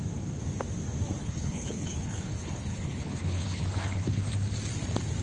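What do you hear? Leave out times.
Outdoor ambience of steady high insect chirring over a low rumble of wind on the microphone, with a few faint short clicks.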